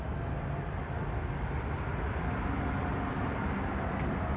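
Distant Boeing 777-200ER twin jet engines (Rolls-Royce Trent 892) giving a steady low rumble as the airliner rolls on the runway at the start of its takeoff, growing slightly louder.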